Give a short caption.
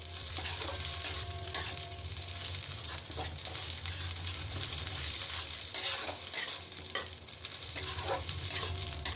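Mustard greens frying in ghee in a kadai, sizzling steadily, while a metal spatula scrapes and taps repeatedly against the pan as the mash is stirred.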